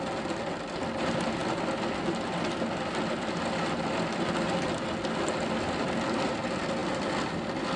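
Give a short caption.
Heavy thunderstorm downpour pouring onto a tiled roof: a dense, steady hiss.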